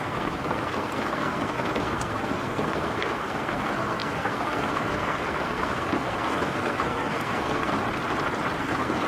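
Steady rain falling: an even, soft hiss with a few faint drop ticks.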